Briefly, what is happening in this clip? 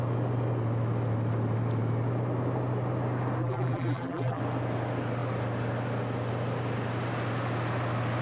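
Tank's diesel engine running steadily as the tank drives across the ground.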